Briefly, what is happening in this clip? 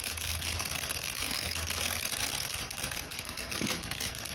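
Consumer fireworks.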